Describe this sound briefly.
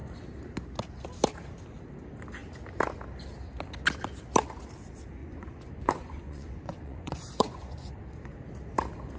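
Tennis racket striking the ball over and over in a forehand and backhand drill on a hard court.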